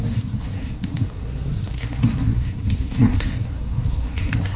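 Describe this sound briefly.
Reformed gym chalk crushed and crumbled by hand.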